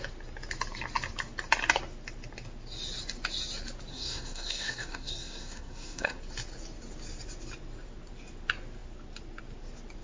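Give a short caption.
Wooden craft stick stirring acrylic paint mixed with Mod Podge and Floetrol in a small plastic cup. Its tip repeatedly clicks and scrapes against the cup's wall and bottom, in two longer runs of quick strokes.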